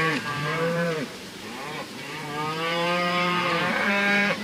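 Cattle in a herd of cows with calves mooing, several faint calls overlapping, with one long moo through the second half.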